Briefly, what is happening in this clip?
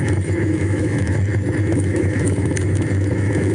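Steady motor vehicle engine and road noise with light rattling.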